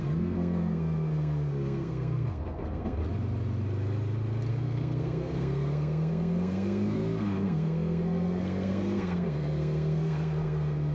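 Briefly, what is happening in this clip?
Audi Quattro rally car's turbocharged five-cylinder engine at hard acceleration, heard from inside the cabin: the engine note holds high, drops sharply several times as the driver lifts or changes gear, and climbs straight back each time.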